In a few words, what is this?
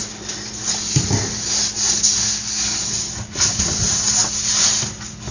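cloth wiping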